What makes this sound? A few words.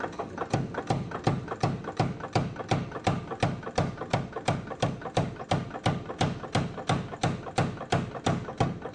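power hammer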